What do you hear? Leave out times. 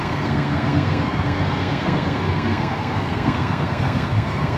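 Label rewinder's electric motor running steadily as it winds labels from one roll onto another core.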